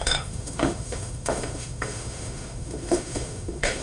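A utensil stirring cut potatoes in an Oneida stainless-steel roasting pan, giving irregular scrapes and clinks against the metal, with a sharper knock just before the end.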